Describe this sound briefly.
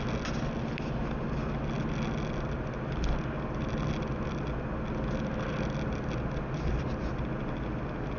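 Inside a car cabin: steady engine hum and tyre noise on a wet road while driving, picked up by a dashcam microphone.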